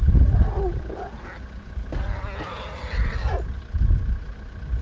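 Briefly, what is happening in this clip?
African elephants calling.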